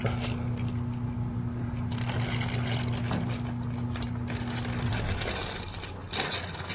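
Battery-powered toy train's small electric motor whirring steadily, with clicking and rattling. The motor cuts off a little under five and a half seconds in, and a few sharp clicks or knocks follow near the end.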